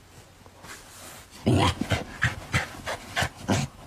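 Quick breathy huffs, like panting, starting a little under two seconds in and repeating several times a second.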